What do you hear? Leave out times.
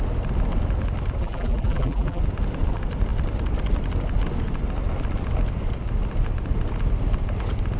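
BMW R1200GS boxer-twin engine running steadily under way on a dirt road, with wind noise on the microphone.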